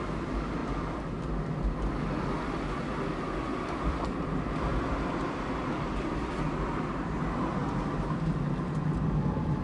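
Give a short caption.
Smart electric car driving uphill under power, heard from inside the cabin: steady road and tyre rumble with a faint steady whine.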